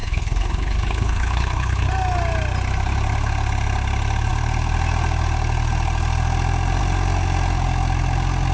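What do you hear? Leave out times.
Tractor diesel engine running.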